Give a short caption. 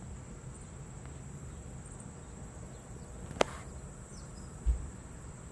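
A steady high-pitched whine over low background hiss, broken by a few sharp clicks and one dull thump.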